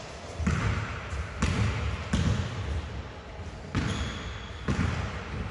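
A basketball bouncing on a sports-hall floor, about six irregular bounces that echo around the hall, with a short high squeak about three and a half seconds in.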